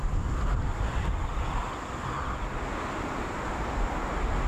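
Outdoor airfield ambience: wind buffeting the microphone with a heavy low rumble, over a steady broad hiss of distant airport noise and a thin steady high tone.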